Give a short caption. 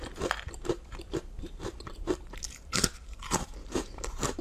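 Close-miked biting and chewing of crisp dried fruit and vegetable snacks: many sharp, irregular crunches in quick succession.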